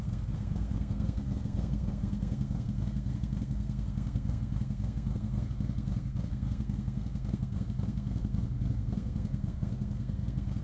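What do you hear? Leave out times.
Harley-Davidson bagger's V-twin engine idling steadily.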